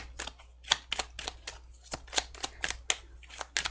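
A deck of tarot cards being shuffled by hand: an irregular run of quick card clicks and slaps, several a second, over a steady low hum.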